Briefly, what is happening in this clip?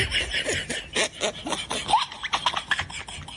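A person making vocal sounds, quick clicks and breathy bursts with short rising and falling pitch glides, like laughter mixed with mouth noises.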